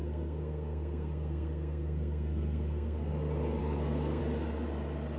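Passenger train running past beneath: a loud, steady low drone with the rumble of the coaches rolling by, swelling a little about two thirds of the way through.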